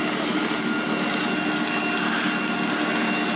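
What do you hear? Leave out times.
Fire engine pumps and engines running with a steady drone and hiss while hoses spray water on the fire.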